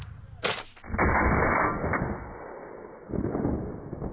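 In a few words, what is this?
rifle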